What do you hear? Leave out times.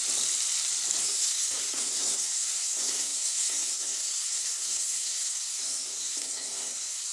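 Sliced onions and green chillies sizzling in hot mustard oil. The steady frying hiss starts suddenly as they go into the pan and is overlaid by the light scrape and tap of stirring.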